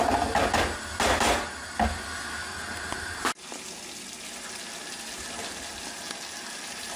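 Silicone spatula stirring and scraping a thick tomato and pepper sauce in a nonstick frying pan, with a knock about two seconds in. Then a steady faint sizzle of the sauce frying in oil.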